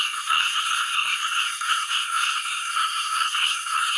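Chorus of frogs calling in a paddy field: many overlapping calls at two pitches, pulsing steadily about three times a second.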